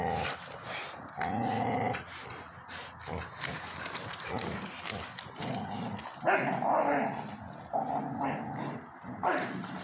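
Several dogs growling in repeated bouts as they play tug-of-war over a toy, pulling it between their jaws.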